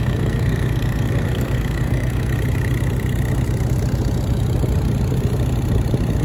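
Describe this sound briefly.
ATV (quad) engine running steadily, with a few brief swells of louder noise.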